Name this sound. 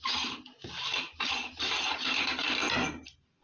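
meat grinder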